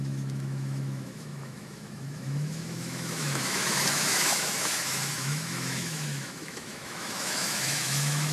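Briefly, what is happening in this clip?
Nissan Xterra 4.0-litre V6, heard from inside the cab, revving up and easing off again and again as it drives through mud holes.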